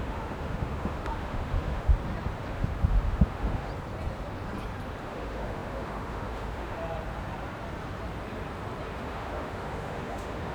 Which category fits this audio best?
Soundscapes > Urban